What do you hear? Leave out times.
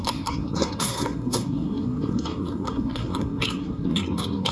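Close-miked eating: snow crab leg shells snapped and cracked apart by hand in irregular sharp crackles, mixed with chewing and wet mouth smacking.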